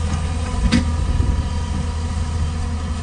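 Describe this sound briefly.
Sunward amphibious excavator's diesel engine running steadily with a low hum.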